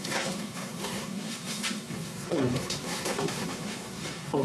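Someone rummaging through things in a small room, moving and setting down objects: a soft rustle with a few knocks and bumps, the loudest about two and a half seconds in and another just before the end.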